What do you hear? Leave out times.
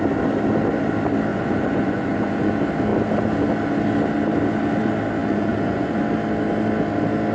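Honda Giorno 49cc scooter's single-cylinder engine pulling up to speed.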